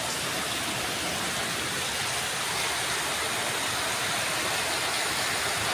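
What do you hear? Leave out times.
Heavy rain pouring down onto tiled paving and a brick wall, with roof runoff falling in a stream and splashing onto the ground, as one steady hiss.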